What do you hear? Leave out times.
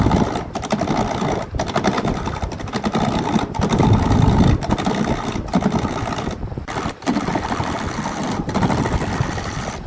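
Wood lathe running at about 400 rpm while a hand-held gouge cuts a segmented wooden blank that is still out of round, giving a steady fast rattling chatter.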